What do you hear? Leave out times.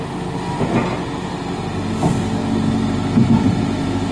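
Volvo EC210 long-reach excavator's diesel engine running under load as the machine climbs onto a trailer.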